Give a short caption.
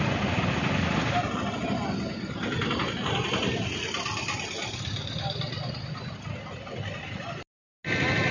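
Street traffic at a busy crossroads: motorcycle and car engines idling and moving off, mixed with people talking.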